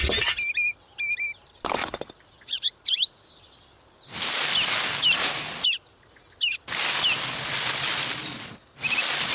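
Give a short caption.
Small birds chirping, with a few sharp knocks early on and three stretches of scratchy rustling and crunching as charred cardboard debris is poked through.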